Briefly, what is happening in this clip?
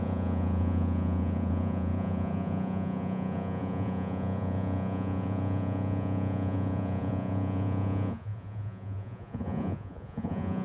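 Heavy diesel truck engine running under way, heard from inside the cab, its pitch rising and falling gently with the throttle.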